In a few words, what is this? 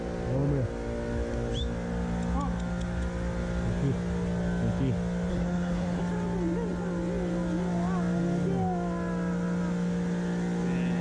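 machine motor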